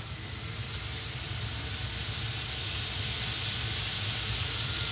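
Steady hissing sizzle of mop sauce being brushed onto hot smoked pork butts on a pellet grill grate, growing slowly stronger, over a low rumble.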